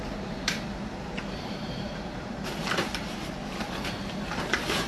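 Light clicks and rustling of toy car blister packs, plastic bubbles on card backs, being handled and set down on a desk. One sharp click comes less than a second in, with more handling noise around three seconds in and again near the end.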